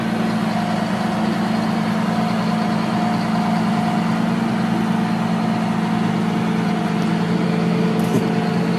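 Boom truck's engine running steadily at idle while its crane lifts a load. A faint click comes about eight seconds in.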